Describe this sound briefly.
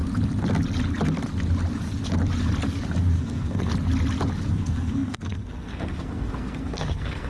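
Surfski being paddled: the carbon paddle blades splash into the water on alternate sides in a steady rhythm, over water rushing along the hull. Wind on the microphone adds a constant low rumble.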